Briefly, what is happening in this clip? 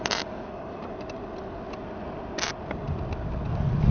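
Wire-feed welder arc burning steadily as a small steel part is tack-welded in a vise: a steady hiss and hum, broken by a few sharp pops.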